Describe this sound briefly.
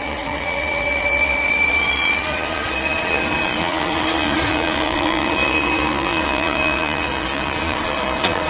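Robot vacuum cleaner running.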